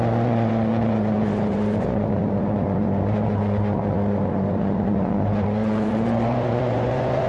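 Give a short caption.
Benelli TNT 125's single-cylinder four-stroke engine and exhaust running under way, heard from on board the bike. The engine note slowly falls and climbs again with the throttle, with a few sudden drops in pitch.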